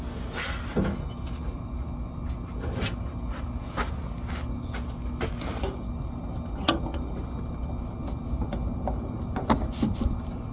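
Small parts of a removed fuel pump assembly being handled and worked apart: scattered light clicks and knocks, with one sharper click about seven seconds in.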